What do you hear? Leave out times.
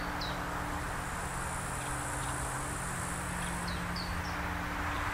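Flies and bees buzzing in several steady overlapping hums. Small birds give short, high, falling chirps in a few quick clusters.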